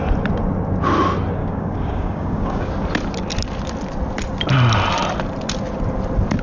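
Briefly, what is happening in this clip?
Ice axes and monopoint crampons striking into steep water ice during a lead climb.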